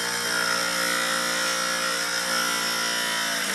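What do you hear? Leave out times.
Chicago Electric wet tile saw running and cutting. The motor's steady whine sags in pitch a few times as the piece is pushed through the blade.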